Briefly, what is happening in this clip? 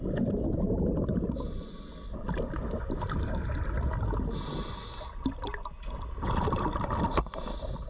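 A diver breathing on a regulator, recorded underwater.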